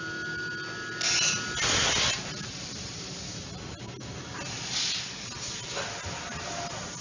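Kitamura MyCenter-4XT CNC machining center running: a steady motor whine that cuts off about one and a half seconds in, followed by two loud bursts of hiss, with a shorter hiss about four and a half seconds in and fainter whining from the machine's drives between them.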